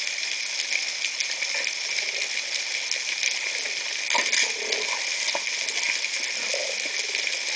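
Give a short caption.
Steady underwater crackling hiss on the reef.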